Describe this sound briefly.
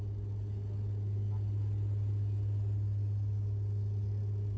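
Cabin sound of a De Havilland Dash 8-400 turboprop on its takeoff roll.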